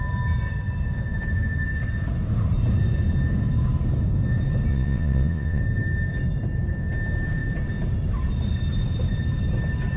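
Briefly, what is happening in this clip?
Freight train of covered hopper cars rolling past at close range: a steady low rumble of steel wheels on rail.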